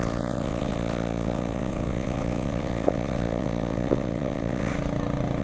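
A steady machine drone with a constant low hum, and two faint short ticks about a second apart midway through.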